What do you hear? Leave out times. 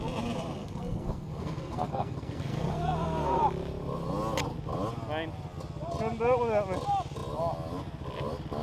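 Dirt bike engine ridden hard, its pitch rising and falling with the throttle, heard loud from the rider's helmet camera.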